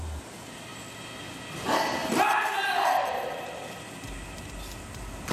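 Two loud yells (kihap) from taekwondo fighters sparring. Each starts sharply. The first comes about one and a half seconds in and is drawn out, falling in pitch. The second is shorter and comes near the end.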